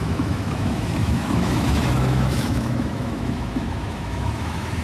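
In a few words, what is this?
road traffic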